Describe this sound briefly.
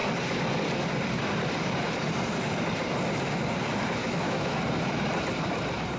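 Diesel-hauled Argo Lawu express passenger train crossing a steel girder bridge. The locomotive's engine drone builds.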